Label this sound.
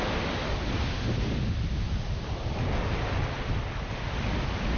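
ocean waves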